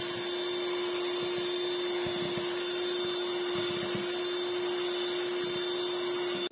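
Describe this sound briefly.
Electric hand mixer beating cream cheese batter in a glass bowl.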